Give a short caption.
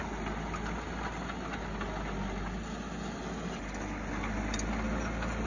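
Heavy diesel earthmoving machinery running steadily under load.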